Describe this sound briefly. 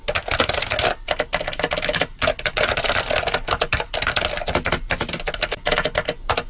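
Computer keyboard typing: rapid, continuous keystrokes with only brief breaks.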